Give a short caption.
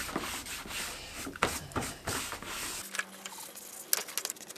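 Hand work on a leather sheath: many sharp clicks and light taps from hand tools and small metal snap fasteners, mixed with the rub of tools and hands on the leather.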